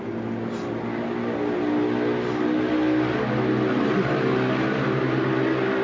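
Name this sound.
vehicle engine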